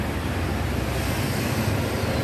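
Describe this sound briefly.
Street traffic.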